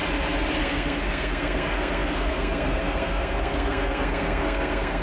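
Wind buffeting the microphone on an open ship deck: a loud, steady rumble with a rushing hiss that holds without a break.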